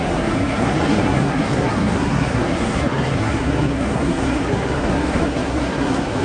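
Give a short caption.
A ČSD class 498.0 steam locomotive and a coupled T678 diesel locomotive rolling slowly past, a steady rumble of engine and running gear on the rails.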